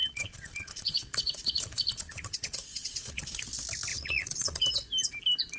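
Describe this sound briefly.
Fast, irregular tapping on a laptop keyboard, with birds chirping in short high calls over it.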